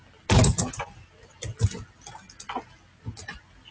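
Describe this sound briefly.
Computer keyboard typing: scattered, irregular keystrokes.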